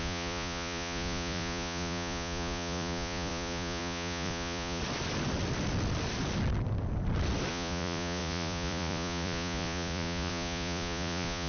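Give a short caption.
Steady rush of wind buffeting the microphone of a motorcycle-mounted camera at road speed, a hiss that drowns out the engine.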